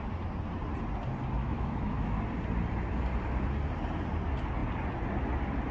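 Steady city traffic noise: a continuous low rumble of vehicle engines along a busy street.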